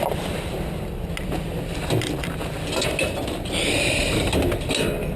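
Scattered sharp clicks and knocks of handling inside a stainless-steel dog compartment of an animal-control truck, with a short scraping rustle a little before the two loudest knocks near the end.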